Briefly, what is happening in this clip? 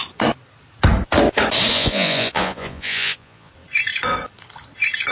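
Kitchen sounds cut together. First a wooden spatula scrapes and clinks through whole spices in a steel pan.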